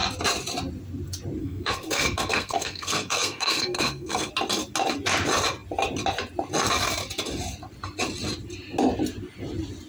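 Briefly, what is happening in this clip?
Kitchen utensils and dishes clattering: a run of short, irregular knocks and clinks.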